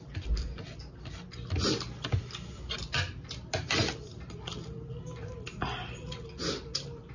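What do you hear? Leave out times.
Close-up mouth sounds of a person eating rice and smoked fish by hand: chewing with frequent short wet clicks and lip smacks at irregular intervals.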